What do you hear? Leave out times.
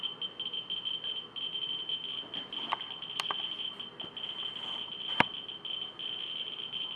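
Ludlum Model 3 survey meter's audio speaker sounding a continuous high buzz, its clicks run together by the very high count rate from a uraninite specimen beside its pancake Geiger probe.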